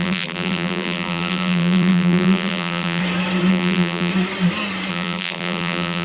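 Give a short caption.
Concrete poker vibrator running with a steady high hum that wavers as it is worked through the wet concrete.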